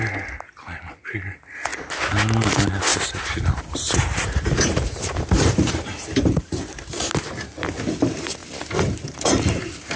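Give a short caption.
Aluminium boat hull knocking and scraping against a fallen log, with irregular thumps and handling noise, and a man's voice muttering without clear words.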